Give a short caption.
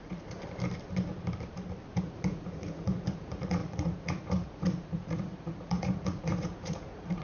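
Metal lock pick working the pins of a dimple lock cylinder under a tension wrench.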